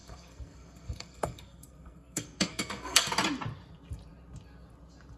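Silicone spatula tapping and scraping against a nonstick pan as sliced shiitake mushrooms are pushed into place in the braising liquid: scattered light clicks, with a denser run of them in the middle.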